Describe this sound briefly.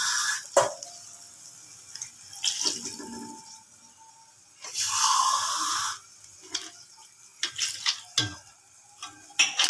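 Water poured into a metal wok of broth, in two pours.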